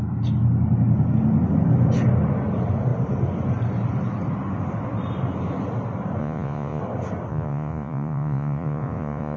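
Steady low background rumble, swelling about a half to two and a half seconds in, with a few brief high chirps.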